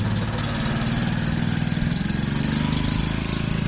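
Canta LX microcar's small engine running as the car pulls away, its pitch rising a little about two-thirds of the way through.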